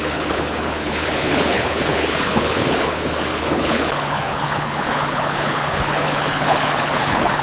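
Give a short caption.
Small waves lapping on a river shore, with wind buffeting the microphone.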